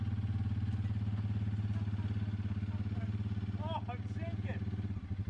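ATV's single engine running steadily at a constant speed, its note changing just before the end. A brief voice is heard about three and a half seconds in.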